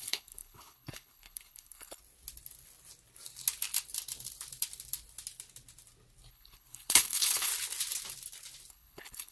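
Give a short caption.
Thick slime being squeezed and kneaded by hand, giving bunches of sticky clicks and pops, with a few quiet pauses.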